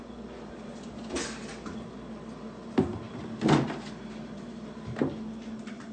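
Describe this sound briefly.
Kitchen handling noise: about nine separate knocks and clatters, spaced irregularly, from cupboards and containers such as a milk jug, a plastic cup and a syrup bottle being handled and set down on a stone countertop. A steady low hum runs underneath.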